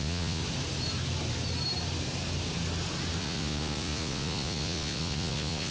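Distant formation of military turboprop transport planes flying overhead: a low, steady propeller drone.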